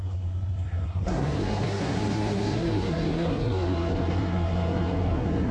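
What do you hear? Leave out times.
V8 engine at full throttle accelerating hard.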